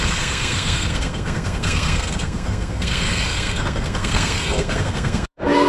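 Geared steam logging locomotive working hard close by: a loud rush of steam with the clatter of its drive gears, swelling and fading in slow pulses. About five and a half seconds in it cuts off abruptly and the locomotive's steam whistle starts, a chord of several steady tones.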